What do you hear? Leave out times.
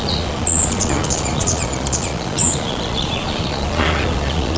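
Songbirds chirping and warbling in quick short phrases.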